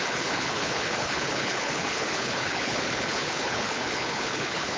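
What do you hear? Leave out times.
Heavy rain pouring down, a loud, dense, even hiss that holds steady throughout.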